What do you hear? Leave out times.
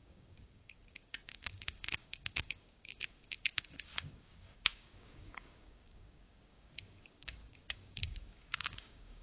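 Hook-and-loop Velcro on wooden toy fruit and vegetable halves being torn apart by hand, in a series of crisp rasping rips with short pauses between.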